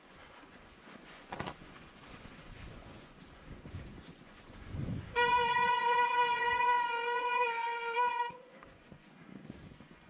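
Disc brake on a Specialized Turbo Levo e-mountain bike squealing under braking: one steady, high-pitched squeal about five seconds in, lasting about three seconds and wavering slightly near the end. Wind noise on the microphone underneath.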